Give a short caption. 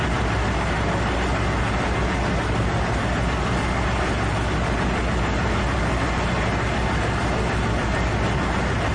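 Large mining dump truck's diesel engine running steadily, loud and unchanging.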